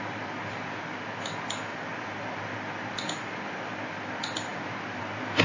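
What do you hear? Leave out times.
Computer mouse clicking a few times, mostly as quick press-and-release pairs, over steady microphone hiss and faint hum.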